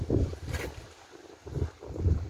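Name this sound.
wind noise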